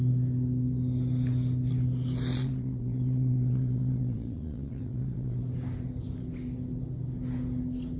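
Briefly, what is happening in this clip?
A low droning hum held at two steady pitches, the lower one slowly swelling and fading. Faint scattered clicks sound throughout.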